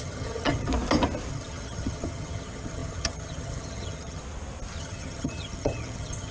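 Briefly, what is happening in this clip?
A Saskatraz honeybee colony buzzing steadily from the opened hive. A few sharp knocks come through.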